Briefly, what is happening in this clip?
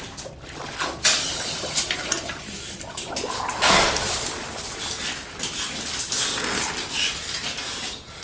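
Water splashing as a person's head is forced into water and pulled back out, in irregular surges.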